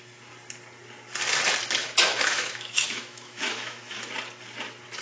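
A person chewing crunchy snack chips close to the microphone: a quiet start, then a series of crisp crunches beginning about a second in.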